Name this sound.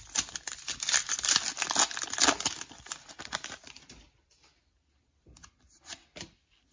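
card pack wrapper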